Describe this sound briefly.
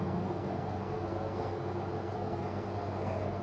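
Rome Metro Line C train running at speed, heard from inside at the front of the car.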